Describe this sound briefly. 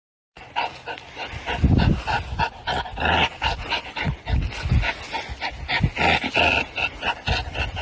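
Dog panting hard while playing tug with a toy, with rough handling bumps and rustle.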